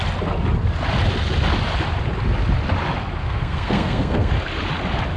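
Wind buffeting the microphone over the rush and splash of water along the hull of a Wayfarer sailing dinghy under way through choppy water. The sound is a steady, noisy rumble and hiss.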